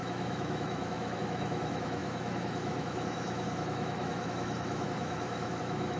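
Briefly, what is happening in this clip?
Metal lathe running, its spindle turning a part held in a 5C collet while the tool cuts.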